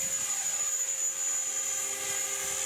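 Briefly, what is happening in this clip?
Electric RC helicopter (CopterX 500) spooling up.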